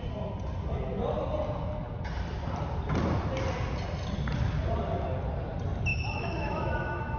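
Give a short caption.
Badminton rally in an echoing sports hall: rackets striking the shuttlecock and feet landing on the wooden court floor in quick irregular sharp hits, with short high-pitched squeaks of shoes on the floor between them.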